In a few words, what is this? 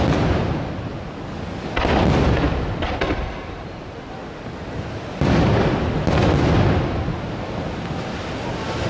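fireworks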